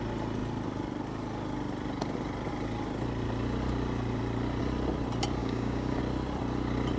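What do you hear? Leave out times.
Hero Xpulse 200's single-cylinder four-stroke engine running steadily as the motorcycle is ridden off-road, the revs rising and falling a little, with a few faint clicks.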